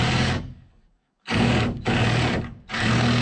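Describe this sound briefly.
Cordless drill driving screws into wood framing, the motor whirring in runs.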